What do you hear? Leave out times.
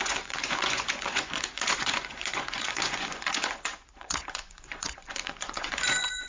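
A plastic snack bag crinkling as gloved hands handle it and turn it over. The crinkling comes in bursts of dense crackle with short pauses between them.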